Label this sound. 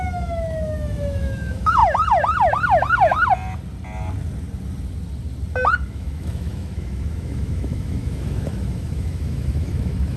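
police motorcycle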